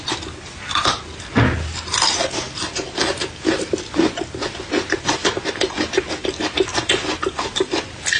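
Close-miked eating sounds: chewing, with a scattering of short crisp crunches and wet mouth clicks as a raw single-clove garlic bulb is bitten and chewed.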